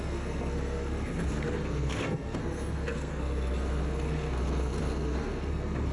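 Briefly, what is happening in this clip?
Heavy machine's engine running steadily while its hydraulic boom is worked.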